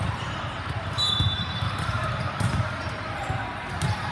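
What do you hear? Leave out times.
Busy indoor sports-hall din during volleyball play: many voices, balls thudding on the hardwood floor and short high squeaks scattered throughout.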